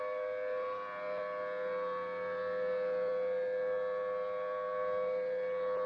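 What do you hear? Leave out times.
Federal Signal Thunderbolt 1000T outdoor warning siren sounding a steady tone during a test. The pitch holds level while the loudness swells and dips gently as the rotating horn sweeps around.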